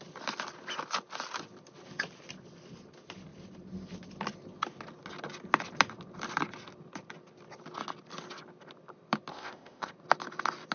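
Hands untying a satin ribbon and handling a paperboard gift box: rustling, rubbing and scraping of fingers on ribbon and cardboard, with many small taps and knocks.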